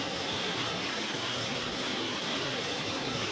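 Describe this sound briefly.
Model aircraft's motor and propeller running steadily in flight, heard from a camera mounted on the airframe, with a rush of airflow over it. A faint hum in the sound sinks slightly in pitch over the half minute.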